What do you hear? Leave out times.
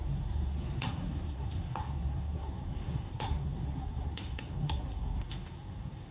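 Wood fire burning in a wood stove, crackling with sharp irregular pops over a steady low rumble.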